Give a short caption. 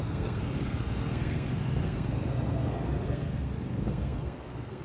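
Road vehicle running.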